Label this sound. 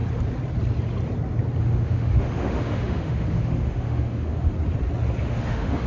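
waves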